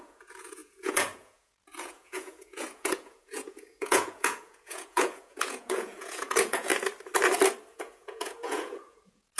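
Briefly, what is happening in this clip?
Scissors snipping through the thin wall of a plastic bottle while cutting it into strips. The snips come in quick runs with short pauses, and the plastic crinkles along with them.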